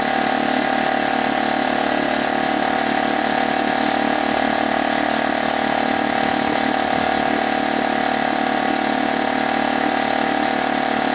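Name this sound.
outboard motor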